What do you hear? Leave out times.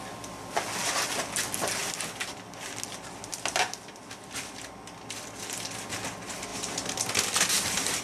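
Packing material being crumpled and handled, an irregular crinkling and rustling that comes in bursts of varying loudness.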